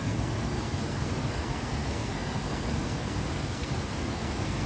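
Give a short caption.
Artificial waterfall pouring over a rock face into a pond: a steady rush of falling water.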